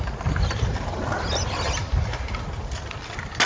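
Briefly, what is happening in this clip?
Stunt scooter wheels rolling on rough concrete, a low rumble.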